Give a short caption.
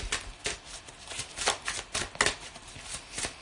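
A tarot deck being shuffled overhand.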